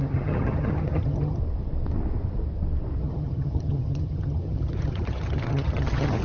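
Erupting volcano's crater giving a deep, steady rumble, with scattered faint crackles over it.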